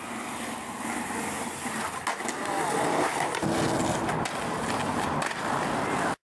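Skateboard wheels rolling on concrete and asphalt, with sharp clacks of the board from tricks: one just after the start, then four more about a second apart from about two seconds in. The sound cuts off suddenly near the end.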